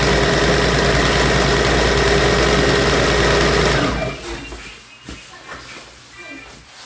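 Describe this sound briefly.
Electric sewing machine running at a steady speed as it stitches through fabric, a constant motor hum with a steady whine.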